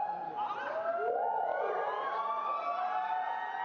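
Women's voices through handheld stage microphones, singing or vocalising with long held notes that slide up and down, two voices overlapping.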